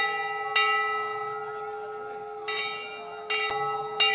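Hanging brass temple bell struck several times by its clapper at uneven intervals. Each clang rings on into the next.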